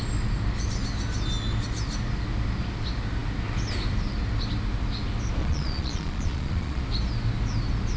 Fuxinggang Station, Beitou - Hot evening
Seat beside the MRT Stations, Sony PCM D50 + Soundman OKM II
台北市 (Taipei City), 中華民國